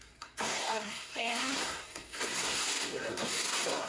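Long-handled hoe scraping and turning wet, gritty fiber-reinforced concrete in a plastic mixing tub: a steady rough scraping that starts about half a second in.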